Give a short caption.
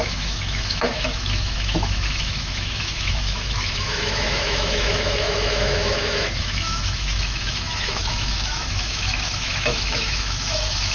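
Chicken legs and onions sizzling steadily in a frying pan as they are sautéed, with a few sharp knocks of the spatula against the pan as they are stirred.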